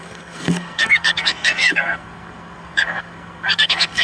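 Cockatiel giving a run of short, soft chirps about a second in and a few more near the end, with a single light knock just before the first chirps.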